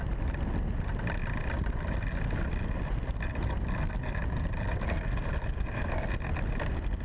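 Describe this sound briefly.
Steady, loud rush of wind buffeting the microphone of a camera mounted on a hang glider in flight.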